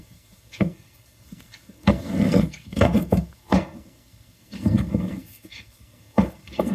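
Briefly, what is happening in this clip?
A 4-inch angle grinder switched off and spinning down.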